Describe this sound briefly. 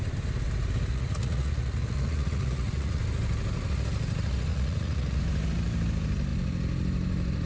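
Motorcycle engine and wind noise while riding, steady and loud.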